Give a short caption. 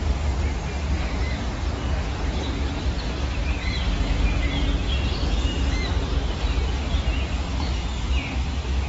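Small birds chirping and singing in woodland, many short calls overlapping, over a steady low rumble.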